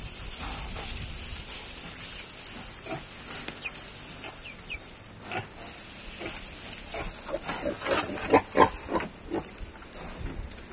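Farm animals calling: a quick run of short calls about seven seconds in, the loudest part, with a few thin high peeps earlier, over a steady high-pitched buzz.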